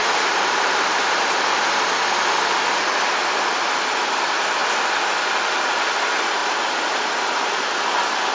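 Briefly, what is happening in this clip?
Passenger train running steadily, an even noise of wheels on the rails heard from inside the carriage.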